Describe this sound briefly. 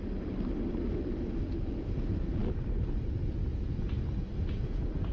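Steady rushing wind buffeting the microphone, with road noise, while riding along a mountain road.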